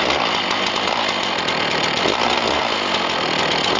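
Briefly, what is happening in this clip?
Gas chainsaw running steadily under load as it rips lengthwise through a large cedar log.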